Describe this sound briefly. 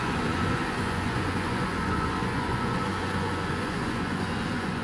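Diesel engines of several wheel loaders running steadily while the machines work loose sand.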